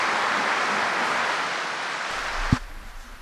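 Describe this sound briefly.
A large crowd applauding.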